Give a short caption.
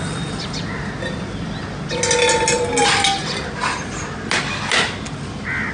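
A knife striking a dried, dehusked coconut held in the hand to crack its shell.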